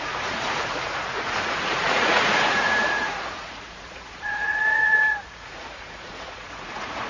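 Sea surf washing, swelling and easing off, with two high drawn-out gull cries: a faint one about two and a half seconds in and a louder, held one about four and a half seconds in.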